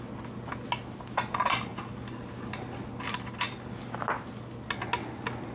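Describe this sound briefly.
Irregular light clicks and taps of a small circuit board being handled in its plastic enclosure, about a dozen in all.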